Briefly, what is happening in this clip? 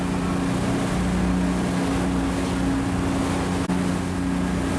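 A passenger boat's engines running steadily underway, a low droning hum under the loud hiss of wind and rushing water from the wake.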